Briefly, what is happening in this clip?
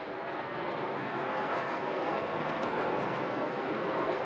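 A pack of NASCAR Cup stock cars running at full speed in the draft: a steady V8 engine drone that slowly grows louder.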